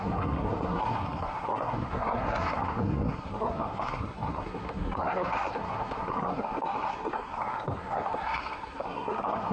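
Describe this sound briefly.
A kayak running through fast creek water: water rushing and splashing around the hull, with many irregular, uneven splashes.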